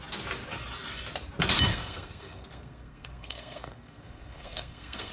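Stainless steel brake line being handled and dragged across a steel workbench: scattered scrapes and rubs, with one sharp metallic clank that rings briefly about one and a half seconds in.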